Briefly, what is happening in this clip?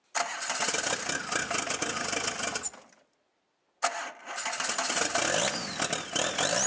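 Peugeot 306 engine being cold-started.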